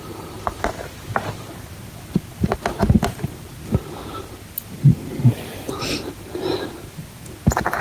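A mostly quiet room with scattered sharp clicks and taps, a quick cluster of them about three seconds in, and faint low murmuring between about five and seven seconds.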